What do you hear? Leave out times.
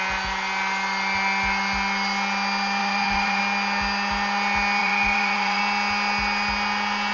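Makita square-pad finishing sander switched on and running unloaded in the hand.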